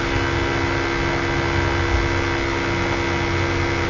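Steady low electrical hum over faint hiss, the background noise of the recording setup.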